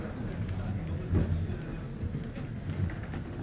Central Station, The Hague, The Netherlands - Commuters
Recorded at the entrance of The Hague Central station with Soundfield st450 microphone.